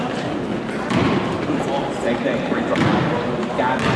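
Basketball bouncing on a hardwood gym floor: two sharp bounces about two seconds apart, over faint background voices in the gym.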